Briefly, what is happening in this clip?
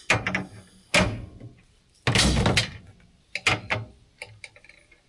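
A run of loud knocks and clatters.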